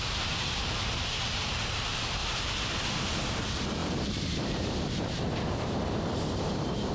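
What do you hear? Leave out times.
Steady rush of wind on the microphone of a camera mounted outside the moving steam locomotive 3801, over the rumble of the train running along the track.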